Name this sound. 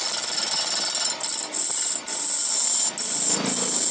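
wood lathe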